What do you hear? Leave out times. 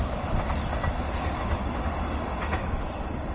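A CC206 diesel-electric locomotive runs past close by, hauling a passenger train of stainless-steel cars whose wheels rumble and clack over the rail joints.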